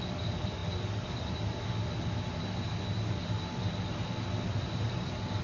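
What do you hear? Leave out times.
Running kitchen machinery: a steady, loud mechanical rush with a low hum and a faint high-pitched whine.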